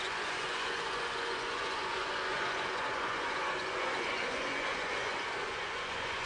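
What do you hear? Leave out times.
3-rail O-scale model trains running: a steady mechanical clatter of metal wheels on the track and geared motors as a steam locomotive hauls a string of coal hopper cars past.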